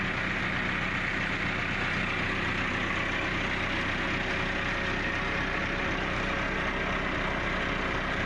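Massey Ferguson 165 tractor engine running at a steady speed, heard close up from the driver's seat.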